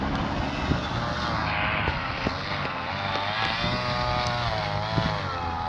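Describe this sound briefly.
Wind buffeting the microphone of a camera riding along on a moving bicycle, with rough road and rattle noise.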